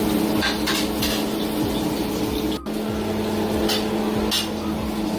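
Onions frying in a nonstick pan, sizzling steadily, with a handful of short scrapes and clinks of a spoon stirring against the pan, over a steady hum.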